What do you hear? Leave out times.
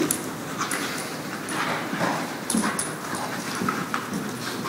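Bull terrier and pit bull puppy at play: irregular scuffling with scattered sharp clicks and small dog noises.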